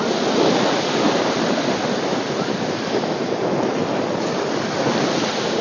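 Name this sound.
ocean waves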